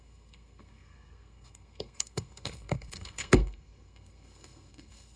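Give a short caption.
Handling noise from a phone being picked up and touched.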